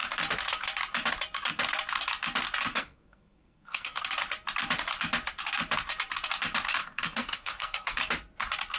Typewriter typing test (typewriter turned off)
Typing sounds from my IBM Electric Typewriter Model 85 (the model 65 and 95 use the same keyboard module and will sound the same) with the typewriter turned off. I flip both power switches as well as push several non-keyboard buttons before I begin typing. This typewriter uses capacative buckling switches (model F) but with a keyboard assembly more similar to the membrane buckling spring keyboard (model M.)
keyboard, keystroke, mechanical, typewriter, typing, vintage